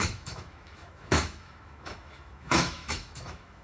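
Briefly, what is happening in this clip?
A pole swung against a spring-stand reflex punching ball.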